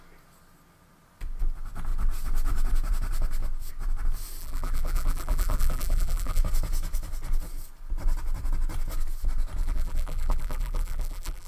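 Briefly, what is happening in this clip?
Wax crayon colouring on paper.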